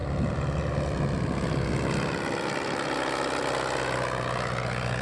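Klemm L-25H ultralight replica's engine and propeller running steadily through a low pass. It grows louder as the aircraft comes by and is loudest about three to four seconds in.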